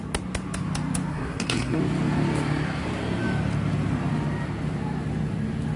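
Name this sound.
motorcycle chain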